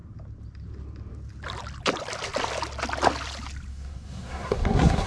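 A hooked redfish thrashing and splashing at the surface beside a kayak. The splashes come in bursts from about one and a half seconds in, with another burst near the end.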